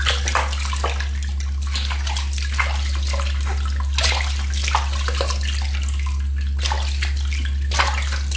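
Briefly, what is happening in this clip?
Water splashing and sloshing in a stainless steel basin as hands wash and rinse a baby monkey, in many short splashes, over a steady low hum.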